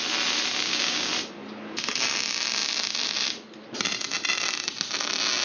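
Wire-feed (MIG) welder arc crackling as it lays tack welds on 3/4-inch square steel tubing, in three bursts of about two seconds each with short pauses between.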